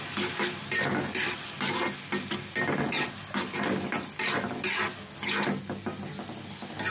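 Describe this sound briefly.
A steel spoon stirring and scraping a thick, cooked-down tomato bhaji in a black pan, the food sizzling over the heat.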